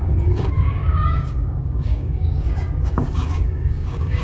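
Kitchen knife chopping soaked wood ear mushroom on a wooden cutting board: a few spaced knife taps, with the blade and a hand scraping the chopped pieces together.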